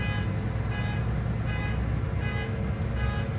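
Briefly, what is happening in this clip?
Steady low rumble of a ferry's engines.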